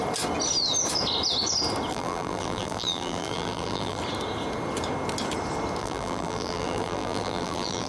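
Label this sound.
songbird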